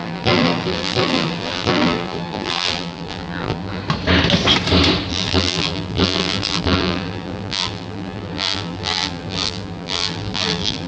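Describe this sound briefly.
Irregular clatter of metal baking trays and oven racks.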